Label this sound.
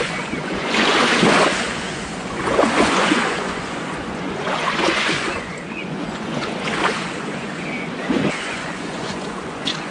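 waves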